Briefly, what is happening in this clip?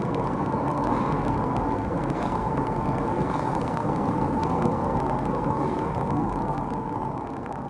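Heavy storm wind and vehicle road noise heard from inside the cabin while driving through a gustnado, with scattered sharp ticks of wind-blown material striking the vehicle.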